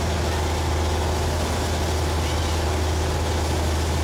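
A boat's motor running at a steady speed: a loud, constant low drone over the rushing of water churned up in the wake.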